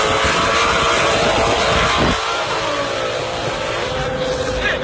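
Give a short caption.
Performance car engines revving hard during burnouts, the revs climbing and dropping again and again, with tyre squeal from spinning wheels.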